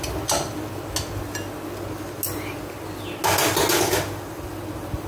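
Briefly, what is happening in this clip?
A few light clicks.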